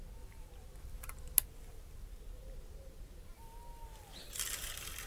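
Distant bird calls: a couple of drawn-out, arching mewing notes over a low steady rumble, with two sharp clicks about one and a half seconds in and a short rustle near the end.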